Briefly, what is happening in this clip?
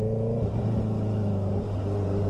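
Sport motorcycle engine running under way, its pitch climbing and dropping several times as the throttle opens and closes, over a steady low rumble.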